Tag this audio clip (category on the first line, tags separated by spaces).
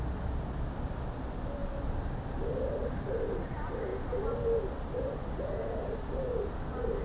Soundscapes > Nature
alice-holt-forest data-to-sound Dendrophone field-recording modified-soundscape nature phenological-recording weather-data